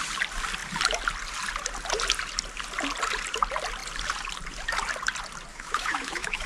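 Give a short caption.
Shallow river flowing over stones: a soft, steady trickle and babble of moving water.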